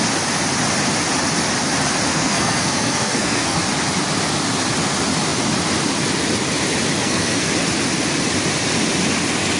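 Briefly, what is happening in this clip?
Steady rushing of a rain-swollen torrent of floodwater pouring down a wooded slope.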